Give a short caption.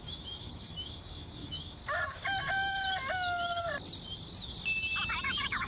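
Countryside ambience.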